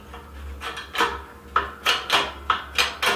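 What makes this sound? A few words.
hammer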